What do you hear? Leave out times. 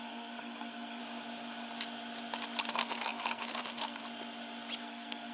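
A faint steady electrical hum.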